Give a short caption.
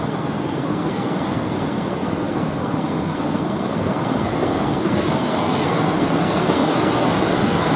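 Ocean surf rolling in and breaking steadily, with wind on the microphone. The engine of a wooden outrigger fishing boat coming in through the surf runs underneath.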